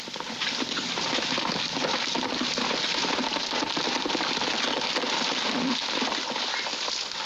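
Horses galloping in over dirt, a dense clatter of hoofbeats that grows louder and then eases as they pull up.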